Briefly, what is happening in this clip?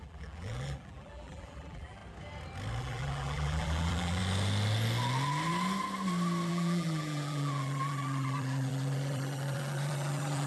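Ford Galaxie doing a burnout.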